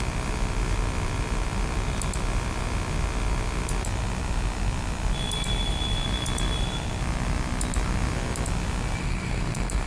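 Computer mouse clicking: about seven clicks, each a quick press-and-release pair, spread a second or two apart over a low steady hum.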